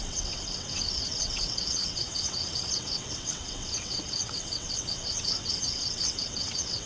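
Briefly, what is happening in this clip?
Night insects chirping in a steady chorus of fast pulsing trills.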